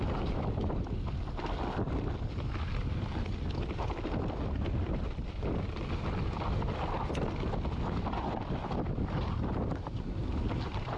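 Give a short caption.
Wind buffeting the microphone while riding a mountain bike downhill, with the tyres rolling and crunching over a rocky dirt trail and the bike rattling over bumps.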